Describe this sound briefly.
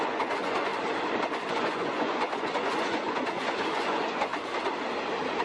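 A diesel-hauled passenger train's coaches running close by.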